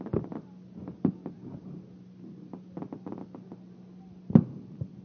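Aerial fireworks shells bursting in a string of sharp bangs and pops, the loudest about three-quarters of the way through, over a steady low hum.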